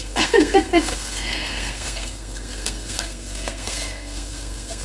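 Plastic shower cap being stretched over the rim of a stainless steel mixing bowl, rustling and crinkling, with a few short squeaky sounds about half a second in.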